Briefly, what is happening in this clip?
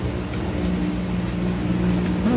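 A steady low mechanical hum over faint room noise.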